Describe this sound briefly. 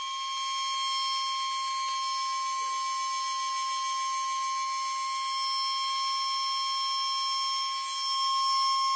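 Small high-speed pulse motor with a bifilar stacked pancake coil running at about 60,000 RPM.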